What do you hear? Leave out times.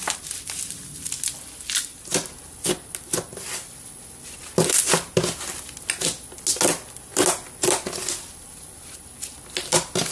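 Slime being pressed, kneaded and stretched by hand.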